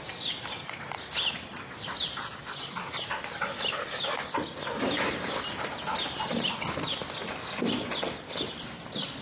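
A small bird chirping over and over, short falling chirps a little more than once a second, with scattered thuds and scuffs of a mare's and foal's hooves on arena sand; the loudest thud comes about seven and a half seconds in.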